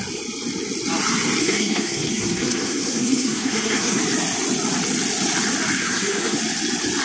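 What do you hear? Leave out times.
Whole masala-coated fish deep-frying in hot oil in a large iron pan: a loud, steady sizzle with an occasional pop.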